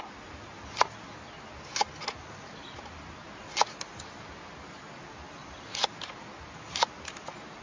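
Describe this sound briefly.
Kitchen knife slicing a carrot lengthwise into strips on a round wooden chopping board.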